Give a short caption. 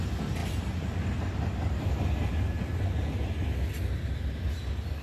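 Railroad tank cars of a freight oil train rolling past close by: a steady, loud rumble of steel wheels on rail, with clatter over the rail joints.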